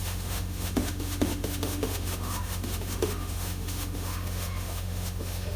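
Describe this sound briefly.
Dense silvertip shaving brush being worked over a lathered face, the bristles and lather giving a faint, rapid scratchy crackle.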